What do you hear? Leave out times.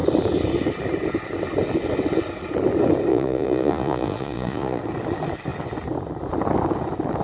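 Studebaker US6 6x6 army truck's Hercules straight-six petrol engine driving through soft riverbed sand.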